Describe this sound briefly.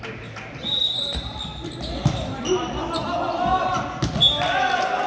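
Volleyball rally in an echoing gymnasium: sharp hits of the ball.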